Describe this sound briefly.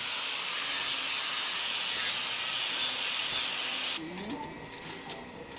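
Hammer striking a steel bracket on a metal workbench.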